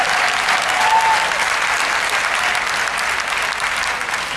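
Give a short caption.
Arena audience applauding.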